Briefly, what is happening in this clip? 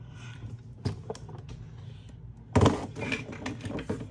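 Plastic blister packs of toy monster trucks being handled and set down on a desk.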